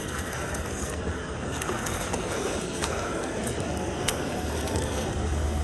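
Steady wash of river water flowing past the bank, with a few light clicks and knocks from handling a fishing rod.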